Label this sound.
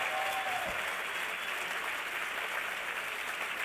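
applause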